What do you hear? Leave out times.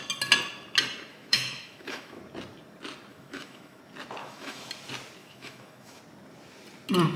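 Eating a salad of raw vegetables.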